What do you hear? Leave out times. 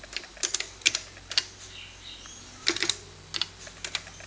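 TRS-80 Color Computer keyboard being typed on: single keystrokes clicking in small irregular clusters with pauses between them, as a command is typed out slowly.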